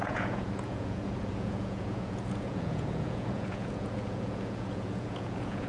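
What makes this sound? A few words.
room tone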